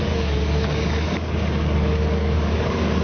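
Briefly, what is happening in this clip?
Volvo EC210B hydraulic excavator's six-cylinder diesel engine running steadily under working load as it digs and dumps dirt, with a wavering mid-pitched tone over the engine.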